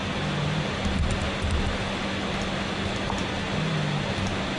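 Steady background hiss and low hum, with a few faint clicks from a computer keyboard and mouse as a search keyword is typed and items are clicked.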